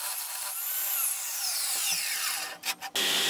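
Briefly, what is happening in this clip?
Table saw blade cutting through aluminium plate.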